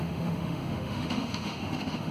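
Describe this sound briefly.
Volvo D7C diesel engine of a Volvo B7RLE city bus under way, heard from inside the passenger cabin, its pitch rising and falling as the ZF Ecomat 2 automatic gearbox works through the gears, over the rumble and rattle of the body.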